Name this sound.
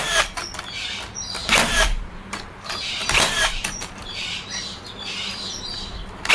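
nail gun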